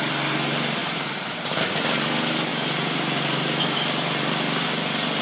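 Small engine of a self-propelled walk-behind lawnmower running steadily under load. Its pitch and level sag briefly, and a short knock comes about one and a half seconds in.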